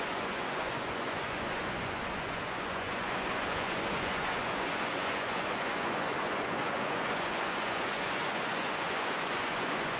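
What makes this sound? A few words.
ocean waves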